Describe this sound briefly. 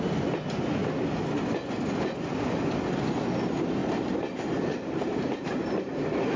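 Diesel locomotive running with a train, its engine giving a steady heavy rumble.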